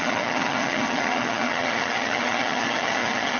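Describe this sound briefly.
Countertop blender motor running steadily, emulsifying corn, milk and oil into a thickened homemade mayonnaise while oil is drizzled in through the hole in the lid.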